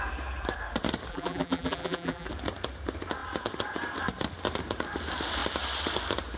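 Fireworks barrage with many shells bursting in quick succession, a dense string of bangs and crackles several a second over a steady low rumble.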